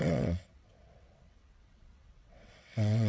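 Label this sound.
cat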